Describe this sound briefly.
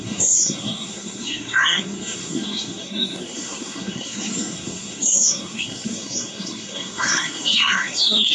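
Small songbirds chirping and calling in the background, a scatter of short, sharp high notes.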